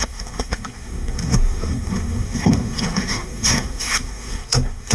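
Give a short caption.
Hammer blows on the sound-deadening pads stuck to the Subaru Impreza's steel floor pan, chipping them loose.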